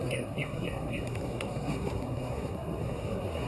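A bird calling a quick series of short down-slurred notes, about four a second, that stops a little over half a second in, over steady outdoor background noise. A single sharp click comes near the middle.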